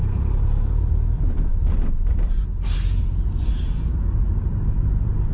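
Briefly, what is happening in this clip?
Car driving in city traffic: a steady low rumble of engine and road.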